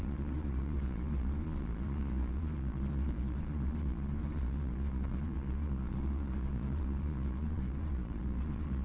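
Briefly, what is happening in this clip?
Jet airliner cabin noise while taxiing: a steady, loud low rumble of the engines and the wheels rolling on the taxiway, heard from a window seat over the wing.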